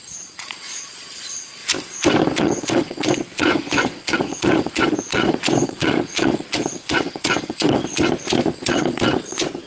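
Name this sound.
mortar and pestle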